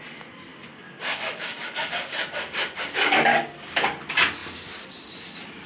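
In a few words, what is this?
pipe cutting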